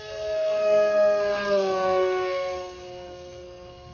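Electric motor and propeller of an RC paper airplane whining as it flies past. It grows louder, drops in pitch about two seconds in, then fades.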